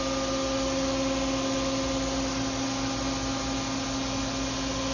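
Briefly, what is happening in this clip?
Powered-up Daewoo Puma 2500LM CNC turn-mill center standing idle: a steady electrical hum with several fixed tones over a constant hiss.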